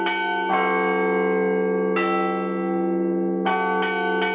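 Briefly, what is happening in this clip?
Russian Orthodox bell ringing (zvon) in the Rostov style: one ringer pulls clapper ropes to strike a set of fixed church bells. Small bells chime in quick rhythmic clusters over the long, steady hum of the larger bells.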